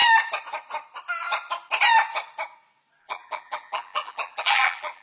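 Chickens clucking in quick runs of short calls, with louder calls near the start, about two seconds in and near the end, and a brief pause in the middle.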